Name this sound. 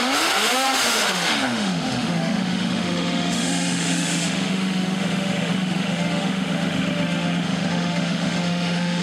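car engine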